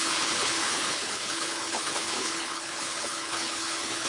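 Sliced onions sizzling in hot sunflower oil in a non-stick pan as they are stirred with a wooden spatula: a steady hiss with a faint steady hum underneath.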